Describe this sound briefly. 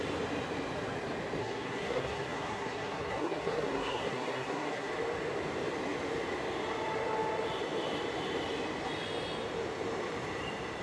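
Passenger coaches of an Indian Railways express train running past at speed, a steady loud rumble of wheels on rail.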